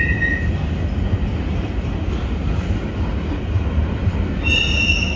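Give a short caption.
A train rolling past with a steady low rumble, its wheels squealing in short, high-pitched squeals a handful of times.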